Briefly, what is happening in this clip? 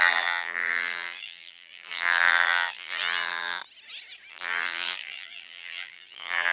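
Brown noddy calling: a series of about six calls with short pauses between them, the first one the longest.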